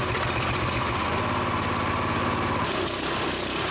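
Coleman mini bike's small single-cylinder engine running steadily under throttle, with the governor spring on its throttle linkage just taken off so it can rev higher. The sound changes slightly about three seconds in.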